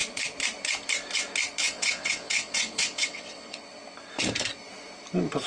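Rapid, even mechanical clicking, about four or five clicks a second, fading away about three seconds in, followed by a single louder click near the end.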